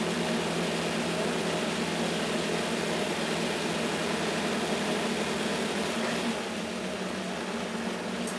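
Race-prepared Pontiac Trans Am's 700+ hp V8 running steadily at low speed, heard from inside the cockpit as the car rolls along at pit-lane pace. The engine note drops a little about six seconds in.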